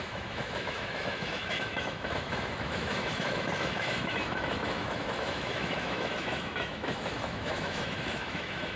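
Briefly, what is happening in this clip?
Empty container flatcars rolling past at about 38 km/h, wheels clattering over the rail joints with a steady rattle of the unloaded wagons. A high whine from the wheels comes and goes as they pass.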